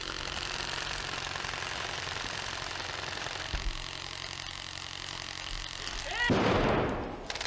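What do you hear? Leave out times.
Airsoft guns firing on full auto in rapid, continuous rattling bursts.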